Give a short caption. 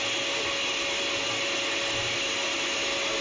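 Countertop blender running steadily at high speed, puréeing tomatoes, onion and garlic with water into a liquid sauce.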